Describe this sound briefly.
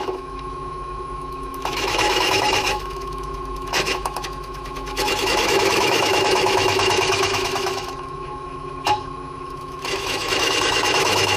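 Bowl gouge cutting the inside of a wooden bowl spinning on a Powermatic lathe: a steady, rhythmic scraping hiss of the cut.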